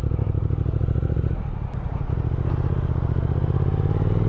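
Triumph Speed Twin 1200's parallel-twin engine pulling away under acceleration, its note climbing steadily in pitch and getting louder, with a short break in the note about one and a half seconds in.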